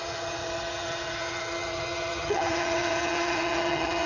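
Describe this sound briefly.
Honda CBR600RR inline-four race engine being run in on a chassis dyno, held at a steady 10,000 rpm: a steady high-pitched drone.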